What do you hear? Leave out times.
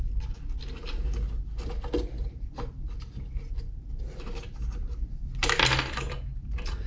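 Small plastic and metal clicks, taps and rubbing as a throttle linkage is worked into the new carburetor on a Stihl BG55 leaf blower.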